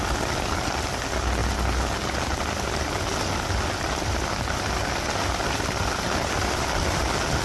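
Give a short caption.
Heavy rain pouring down steadily, a loud, dense, even hiss of rain on the ground, with a couple of brief low rumbles underneath.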